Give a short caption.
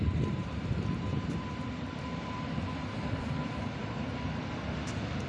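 Regional passenger train moving through the station some way off.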